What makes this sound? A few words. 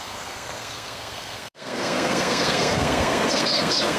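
water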